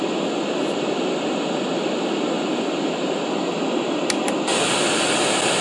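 AIBORS white noise machine's speaker playing a steady white noise track. About four seconds in, two button clicks, then a different, hissier white noise track takes over.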